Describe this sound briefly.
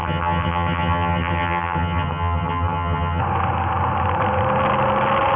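Motorcycle engine running steadily on the road, its pitch slowly rising and falling with speed.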